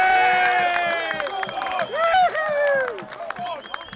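Several people shouting and cheering at once to celebrate a goal, long held yells at different pitches, loudest at the start and trailing off, with a fresh shout about two seconds in.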